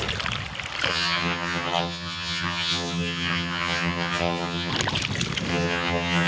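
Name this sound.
kayak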